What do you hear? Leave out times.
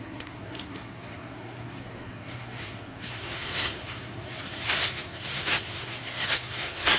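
Hard plastic parts clicking and snapping together and a plastic bag rustling and crinkling as a folding plastic frame and a collapsible bucket are put together and lined with bags. The clicks come in scattered bursts, over a steady low hum.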